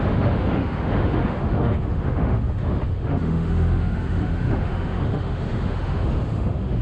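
Heavy wind buffeting on a helmet-mounted action camera's microphone while riding a Yamaha Mio Gravis scooter, with the scooter's engine running underneath. From about three to six seconds in, a steady engine tone shows through the wind.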